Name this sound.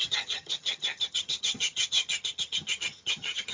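mouth sounds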